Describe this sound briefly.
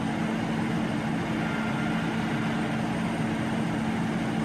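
Heavy truck engine running steadily to power a truck-mounted Hiab knuckle-boom crane's hydraulics, with a constant low drone.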